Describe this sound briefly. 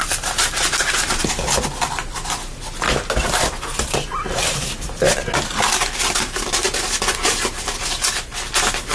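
Cardboard knee-pad shapes being traced and cut out with scissors.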